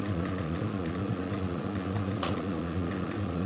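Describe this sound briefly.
Steady electrical hum with even hiss: room tone through the microphone.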